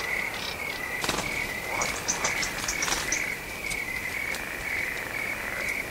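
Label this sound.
frogs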